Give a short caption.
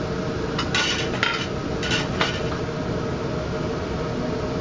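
Dishes and metal utensils clinking and clattering in a restaurant kitchen over a steady background hum.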